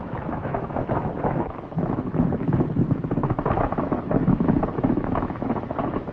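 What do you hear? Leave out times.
Horses' hooves galloping on dirt.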